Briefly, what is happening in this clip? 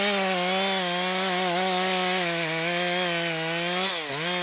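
Husqvarna 346 XPG two-stroke chainsaw cutting into a Sitka spruce trunk at full throttle.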